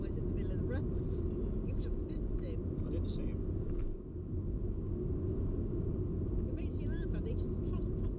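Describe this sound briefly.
Steady road and engine rumble of a car driving at speed on an open country road, heard from inside the cabin.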